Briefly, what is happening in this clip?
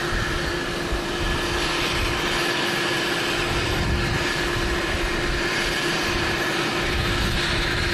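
AgustaWestland AW101 Merlin helicopter's turbines whining steadily during start-up, with the main rotor beginning to turn slowly.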